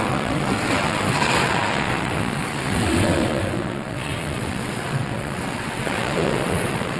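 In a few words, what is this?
ice skates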